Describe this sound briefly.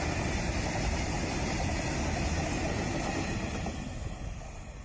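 Freight train of open-top wagons rolling past close by.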